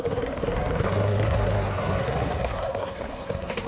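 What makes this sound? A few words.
forklift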